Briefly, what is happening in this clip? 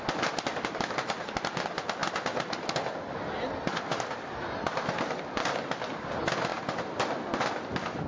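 Firecrackers going off inside a burning New Year's effigy.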